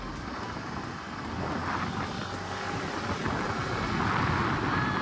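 Motor scooter under way on a road: engine and tyre noise mixed with wind rushing over the microphone, growing louder about two seconds in.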